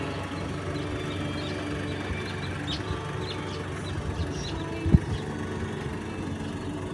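A pickup truck's engine idling steadily, with faint bird chirps in the first half and a single sharp thump about five seconds in.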